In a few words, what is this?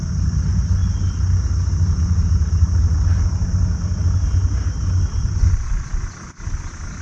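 insects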